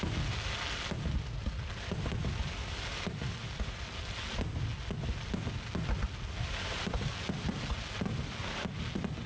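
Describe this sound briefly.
Aerial firework shells bursting one after another in a dense, unbroken barrage.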